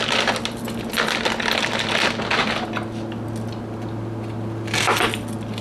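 Plastic produce bag crinkling and rustling as a red onion is taken out, then a chef's knife cutting the onion on a cutting board, with two sharp knocks of the blade near the end.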